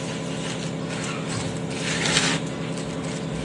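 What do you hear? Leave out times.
Spatula stirring dry chocolate cake premix with a little water in a plastic bowl: soft scraping and mixing.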